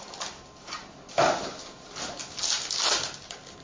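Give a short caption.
Hands opening a small cardboard trading-card box and handling the foil-wrapped pack inside: a string of separate rustles, scrapes and light crinkles at irregular intervals.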